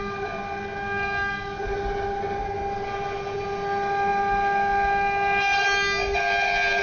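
Spindle of a four-axis CNC router whining steadily as its bit carves a rotating wooden log. The cutting noise swells louder about five seconds in and again about a second later.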